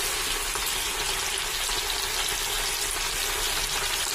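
Butter bubbling and sizzling steadily in a kadhai as it clarifies into ghee, a fine even hiss with faint crackles. The ghee is at the nearly-done stage.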